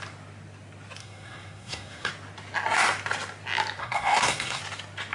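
Small cardboard calendar box being opened by hand: irregular scrapes and rustles of cardboard and paper, the loudest about three and four and a half seconds in.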